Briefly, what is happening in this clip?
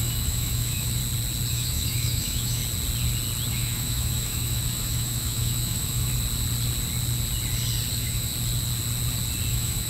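Steady outdoor camera-microphone background: a constant low hum and steady high-pitched tones, with a few faint, brief bird chirps scattered through it.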